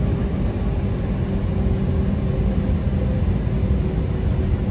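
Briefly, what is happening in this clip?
Cabin noise inside an Airbus A320 taxiing: a steady low rumble with a thin constant whine.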